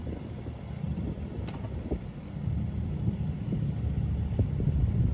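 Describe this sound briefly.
2015 Kubota U17VR1 mini excavator's diesel engine running under hydraulic load as the boom swings and the arm and bucket move, with a few sharp clanks.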